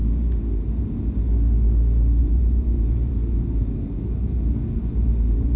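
A loud, deep, steady rumble, with short low tones that shift from pitch to pitch over it.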